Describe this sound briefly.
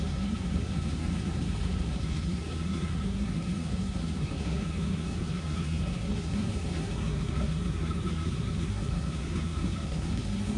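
Helicopter in steady cruising flight, heard from on board: a constant loud drone with a low hum and several steady whining tones above it.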